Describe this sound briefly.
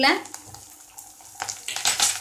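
Oil sizzling and crackling in an aluminium kadai as a mustard seed and urad dal tempering fries.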